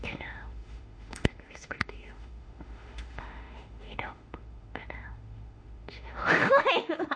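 A young woman whispering close to the microphone, then breaking into a loud laugh near the end.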